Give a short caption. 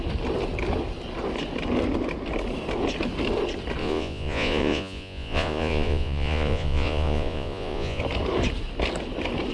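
Guerrilla Gravity MegaTrail mountain bike running fast down a dirt trail: knobby tyres rolling over the ground, with the bike clattering and rattling over bumps.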